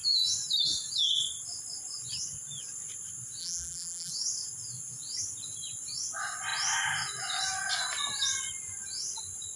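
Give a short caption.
Small wild birds chirping rapidly: many short, high, downward-sliding notes, busiest in two spells.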